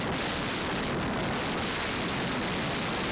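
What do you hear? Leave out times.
Loud, steady wind rush buffeting the microphone of a camera riding on a racing bicycle at about 47 km/h.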